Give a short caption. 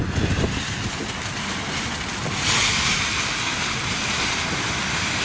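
TNT Fireworks Frosty Night ground fountain hissing as it sprays sparks.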